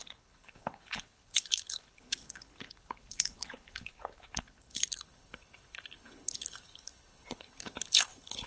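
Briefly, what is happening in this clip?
Close-miked chewing of moist dark chocolate cake with chocolate sauce: mouth sounds with many small, irregular clicks running on throughout.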